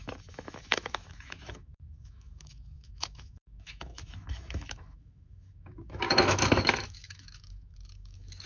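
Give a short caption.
Order-packing handling sounds: small items clicking and scraping as they are picked from plastic bins, and kraft paper mailers rustling as a hand flips through a stack.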